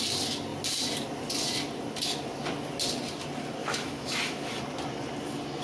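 Cauliflower florets tipped from a mesh strainer into a stainless pot of pickling brine and stirred: a handful of short, soft splashing and scraping sounds, off the boil.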